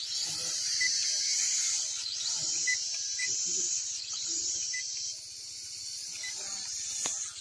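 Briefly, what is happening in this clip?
Small remote-control quadcopter drone in flight, its propellers giving a high-pitched buzz that wavers up and down in pitch.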